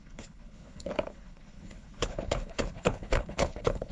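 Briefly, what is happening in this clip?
Food frying in a pan while a metal utensil stirs and knocks against it.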